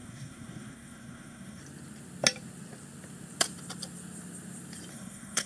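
Concrete blocks clinking and knocking against each other as they are handled and set: a few short, sharp clinks, the first about halfway through and two close together near the end.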